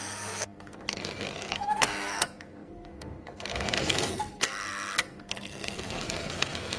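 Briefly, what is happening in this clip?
Märklin 3021 (V200) H0 model locomotive's motor running on test leads, with a high whir that speeds up and slows down several times.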